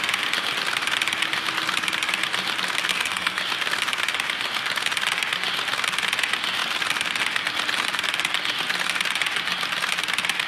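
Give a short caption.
A string of HO-scale coal cars rolling past on model track: a steady rattle of wheels on rail, with fast, even clicking.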